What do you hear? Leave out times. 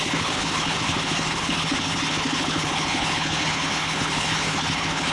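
Band sawmill running steadily as its blade cuts lengthwise through a large log: a steady machine drone with the hiss of the saw in the wood.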